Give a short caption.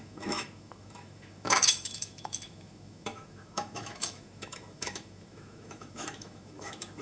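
Plastic and metal camera-mount parts being fitted together by hand, giving irregular clicks, taps and small rattles.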